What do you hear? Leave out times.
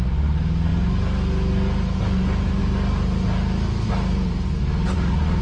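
Ford Ka's small four-cylinder engine running under load, its revs rising and falling over and over as the car is driven, heard from inside the cabin.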